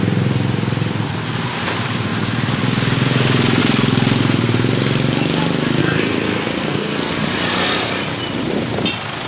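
Small motorcycle engines running close by in slow street traffic. The loudest is a motorized tricycle passing right alongside, swelling about halfway through with its engine pitch dipping and rising, then fading.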